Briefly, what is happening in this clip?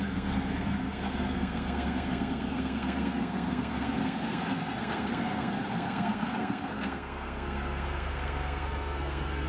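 Howa road sweeper truck at work, its diesel engine running with the rumble and hiss of its brushes sweeping sand off the road.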